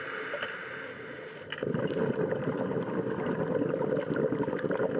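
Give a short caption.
Scuba regulator breathing heard underwater.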